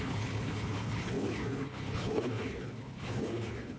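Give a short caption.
Kawasaki Z1100R air-cooled inline-four idling through a Marshall endurance aftermarket muffler. It is blipped in short throttle revs, each rising and falling quickly.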